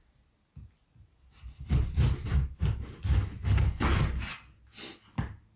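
Kitchen knife slicing through a whole pineapple on a board: a run of short cutting knocks and thumps against the board, starting about one and a half seconds in and ending a little before the end.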